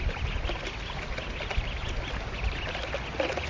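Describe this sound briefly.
A brood of mallard ducklings peeping: a steady chatter of many short, high calls, with a few lower calls among them.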